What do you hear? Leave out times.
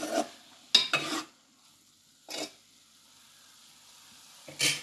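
A metal spoon scraping and knocking in an aluminium pot of boiled prawns, in a few short bursts, as they are scooped out into the pan of oil and fried onions.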